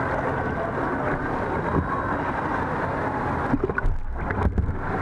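Muffled water sloshing and splashing close to a camera held at the waterline of a pool. In the second half come a few low thumps and brief muffled dropouts as the water washes over the camera.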